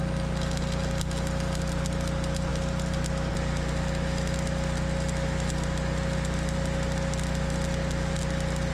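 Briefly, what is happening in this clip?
Electric arc welding on steel, a continuous crackling sizzle over a steady low hum.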